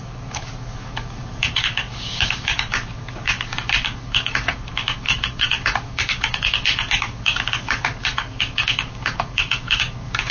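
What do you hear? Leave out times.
Typing on a DZ60 60% mechanical keyboard in an acrylic Tofu case, fitted with H1 switches lubed with 205g0 on a polycarbonate plate and GMK keycaps: a steady run of key presses.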